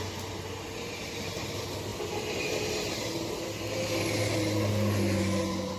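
Z 20500 (Z2N) double-deck RER electric train running past along the platform: steady rolling rumble and hiss of wheels on rail with a low electric hum, loudest as the last car nears, then fading as the rear cab goes by.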